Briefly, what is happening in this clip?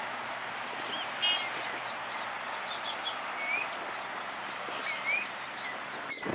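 Birds chirping.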